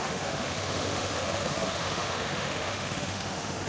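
Helicopter running steadily nearby, a constant rotor and engine noise that neither rises nor falls.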